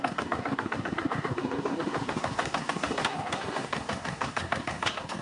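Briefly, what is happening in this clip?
Kubota two-wheel walking tractor's single-cylinder diesel engine running under load as it pulls a plow through the soil, with a fast, even beat of firing pulses.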